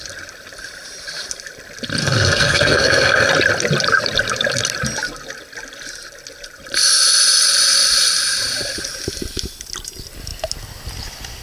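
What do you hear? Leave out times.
Scuba diver breathing through a regulator, heard underwater.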